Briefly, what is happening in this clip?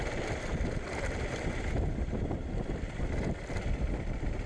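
Motorcycle riding along a dirt road.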